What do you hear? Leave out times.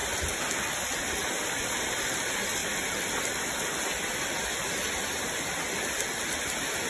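Steady rushing hiss, even from low to high pitch, with a few faint knocks.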